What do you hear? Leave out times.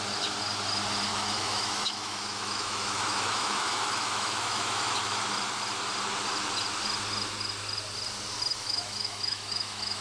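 Vintage Emerson 75048 DC desk fan with steel blades running steadily, run on AC through an added bridge rectifier. Its motor gives a steady hum under the rush of air off the blades. Crickets chirp in a fast pulsing rhythm in the background.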